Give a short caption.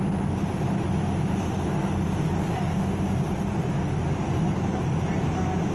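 R142 subway car running between stations.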